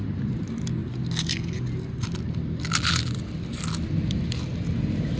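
A few short crackly crinkles and crunches from a toddler eating crisps out of a foil crisp packet, over a low steady hum.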